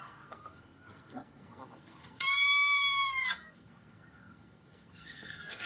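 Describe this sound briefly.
An animal's call.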